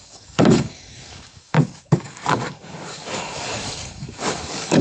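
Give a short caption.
Blue plastic kiddie pool being picked up and flipped over on grass.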